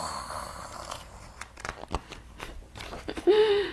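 Picture-book page being turned: soft paper rustling with scattered sharp crackles and clicks. It opens with the tail of a breathy, falling sigh and ends with a short hummed vocal sound, the loudest moment.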